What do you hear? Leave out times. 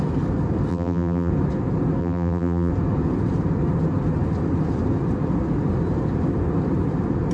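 Steady engine and airflow drone inside the cabin of an Airbus A320neo, strongest in the low range and unchanging throughout.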